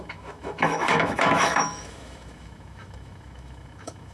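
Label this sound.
lathe center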